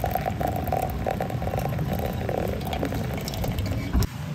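Hot water poured in a thin stream from a kettle onto coffee grounds in a drip bag set on a metal mug, a steady trickling. A brief thump near the end cuts it off.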